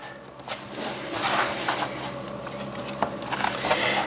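A long plastic spirit level being laid down and slid into position on a large sheet of paper over cardboard, with the paper rustling and a couple of light knocks.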